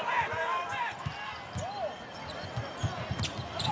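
Basketball dribbled on a hardwood arena court, a run of bounces, with short squeaks from players' sneakers.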